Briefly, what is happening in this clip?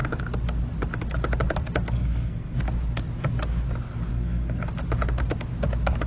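Typing on a computer keyboard: a quick, irregular run of key clicks as an email address is entered, with a low steady hum underneath.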